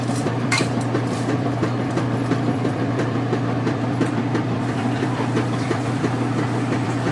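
Steel pot of rice and hot liquid bubbling on the stovetop just after the rice goes in, over a steady low hum, with a couple of light clinks about a second in.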